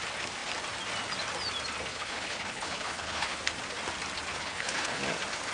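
Light rain beginning to fall: a steady faint patter with scattered drops ticking.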